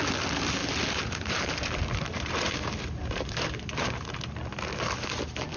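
A plastic bag crinkling and rustling in irregular bursts as it is handled to make a sandbag.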